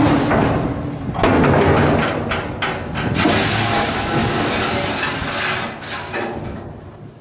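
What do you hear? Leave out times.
Metal knocks and scraping from handling the steel cooking chamber and expanded-metal racks of a reverse-flow smoker.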